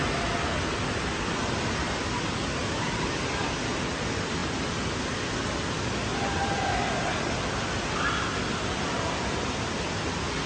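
Steady rushing noise of an indoor pool hall, running water and echoing room noise at an even level.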